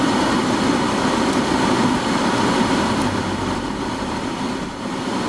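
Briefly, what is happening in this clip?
Steady engine hum heard from inside a car's cabin while it idles, with a faint steady whine running through it.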